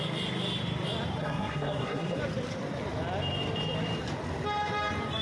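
Busy street traffic with men's voices talking, and a vehicle horn honking for under a second about four and a half seconds in. Shorter, higher-pitched beeps sound about half a second in and around three and a half seconds in.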